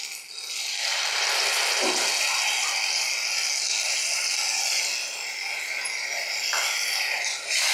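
Tamarind water poured into a hot pan of fried onion, tomato and garlic, sizzling with a steady hiss that sets in about half a second in. Near the end the sizzle gets louder as the mixture is stirred with a wooden spatula.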